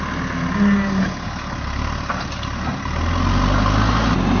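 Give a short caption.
JCB backhoe loader's diesel engine running under load as it works the front loader bucket, revving up and dropping back in several surges.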